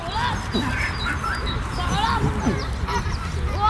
Ahrensfelde, Deutschland - playground near river Wuhle
playground ambience near river Wuhle, which is rather a narrow canal at this place, almost no flow. the place isn't very pleasant at all, and there are more grown-ups than kids.
(SD702, DPA4060)
Ahrensfelde, Germany